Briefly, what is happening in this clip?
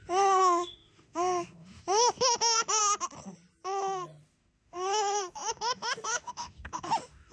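A baby girl laughing in repeated high-pitched fits, each a quick string of short giggles, with brief pauses between them.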